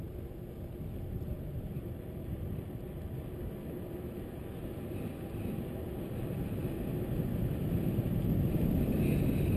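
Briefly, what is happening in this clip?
Wind rushing over the action camera's microphone and the rumble of a mountain bike's knobby tyres rolling on asphalt while riding.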